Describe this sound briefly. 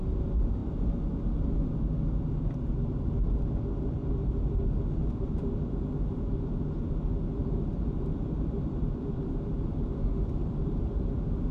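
Boeing 737-500 taxiing, heard from inside the cabin: a steady rumble and hum from its CFM56 engines at taxi power and the wheels rolling on the taxiway.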